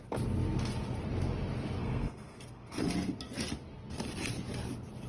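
A steady rumbling noise runs for about two seconds and stops abruptly. Then come scattered soft knocks and rustles as pizza dough is handled and pressed into a metal pan.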